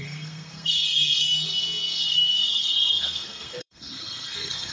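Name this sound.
street traffic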